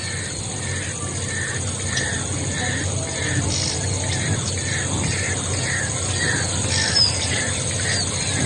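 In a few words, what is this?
bird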